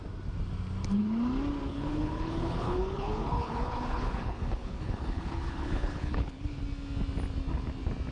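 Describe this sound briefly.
Kawasaki Ninja 300's parallel-twin engine running under the rider in slow city traffic.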